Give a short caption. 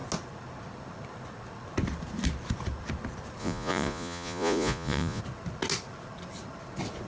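Rugged plastic iPad Pro case being handled and taken apart: irregular clicks, taps and knocks of hard plastic parts against each other and the desk.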